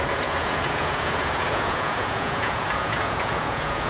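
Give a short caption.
Cat 5130B mass excavator working through a loading cycle: its diesel engine and hydraulics run hard under load, with the haul truck's engine underneath.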